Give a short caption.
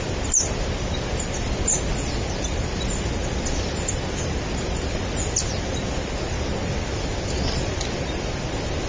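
Small songbirds giving many short, high, thin chirps at irregular intervals.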